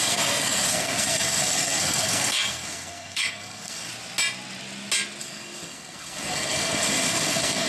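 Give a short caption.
An egg sizzling on a hot flat steel griddle, with a metal spatula striking and scraping the griddle in sharp clicks.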